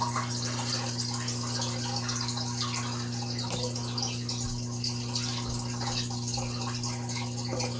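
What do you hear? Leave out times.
Rubber letter stamps being pressed onto paper and handled on a tabletop: a few faint, scattered taps.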